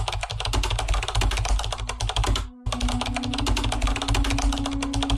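Rapid, dense clicking typical of keyboard typing, in two runs broken by a short pause just before halfway. A low steady tone comes in underneath during the second run.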